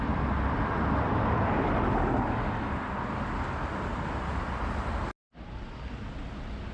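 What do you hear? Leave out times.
Street traffic.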